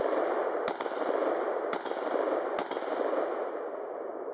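AR-15 with an LAR Grizzly OPS4 side-charging upper, 16-inch carbine barrel and A2 flash hider firing three semi-automatic shots about a second apart. Each report hangs in a long echo that fades slowly. These are the first shots from the freshly assembled upper, and it cycles properly.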